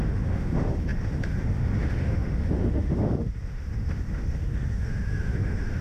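Wind buffeting an action camera's microphone as a mountain bike rolls fast down a dirt singletrack, with the tyres rolling over the dirt. A few sharp clicks and rattles come from the bike.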